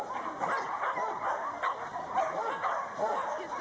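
A dog barking and yipping, many short calls in quick succession.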